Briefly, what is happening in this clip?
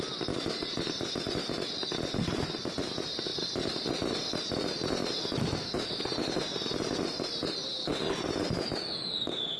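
Fireworks barrage: dense, rapid cracks and bangs from bursting shells and rockets, over a continuous chorus of shrill whistles that fall in pitch.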